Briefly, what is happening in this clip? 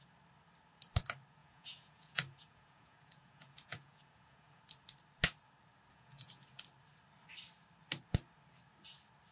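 Small plastic building bricks being handled and pressed together.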